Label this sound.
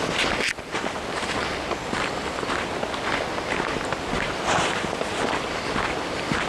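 footsteps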